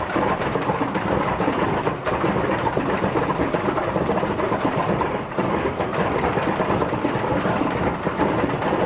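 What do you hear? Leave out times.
The Ilyushin Il-14's Shvetsov ASh-82T fourteen-cylinder twin-row radial engine, cowlings removed, running on a ground run-up with the propeller turning.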